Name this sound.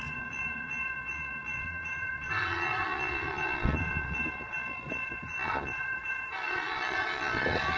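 train horn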